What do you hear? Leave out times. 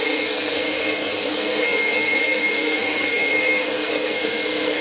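Electric stand mixer running at a steady speed, beating hollandaise sauce in a stainless-steel bowl, with a constant motor hum and a high whine. The hot butter is being beaten into the egg yolks to emulsify the sauce.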